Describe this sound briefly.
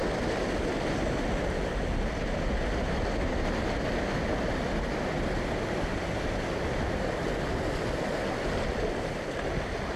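Sea waves surging and breaking over a rocky shoreline.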